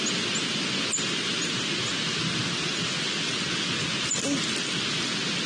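Steady outdoor hiss of open air among bare trees, with two short, high chirps, one about a second in and another just under four and a half seconds in.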